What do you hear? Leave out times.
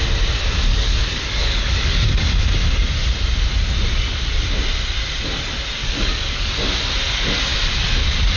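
Narrow-gauge K-28 steam locomotive No. 473 rolling, a steady steam hiss over the low rumble of its running gear.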